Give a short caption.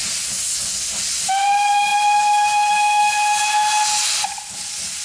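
Double-headed steam locomotives approaching and passing with a freight train.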